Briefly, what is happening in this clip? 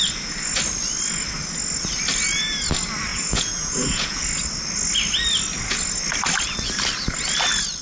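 Outdoor ambience: a steady high insect chorus with many short repeated bird calls over it. A few sharp knocks break through.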